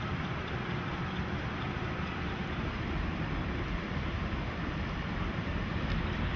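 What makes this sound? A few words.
engine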